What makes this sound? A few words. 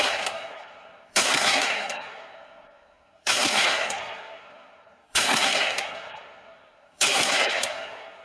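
shotgun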